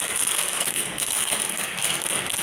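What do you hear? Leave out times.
Clear plastic packaging bag crinkling and rustling in a dense, irregular crackle as hands handle it and pull a scarf out of it.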